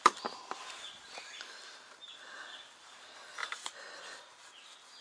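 Sharp metallic clicks and taps from hands working a bolt on a boat's metal bow-mount bracket: one loud click right at the start, a few lighter taps, then another small cluster of clicks a little before the end. Birds chirp faintly in the background.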